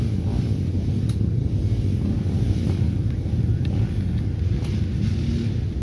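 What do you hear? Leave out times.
A steady low rumble with muffled talking over it and a few short clicks.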